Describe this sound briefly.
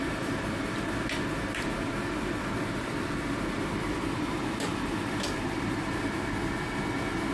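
Steady mechanical whir with a faint hum from a running kitchen appliance.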